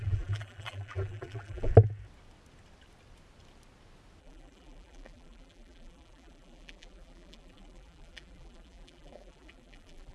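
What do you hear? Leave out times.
Underwater recording through an action-camera housing: muffled thumps and a low rumbling clatter as the diver's gloved hands handle the speargun and gear right against the camera.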